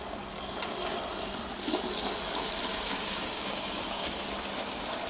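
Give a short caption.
Graham Farish N gauge Stanier 8F model locomotive running with a long train of coal wagons: its motor and wheels on the track make a steady rushing noise with fine clicking throughout.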